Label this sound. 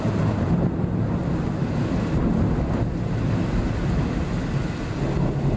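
thunder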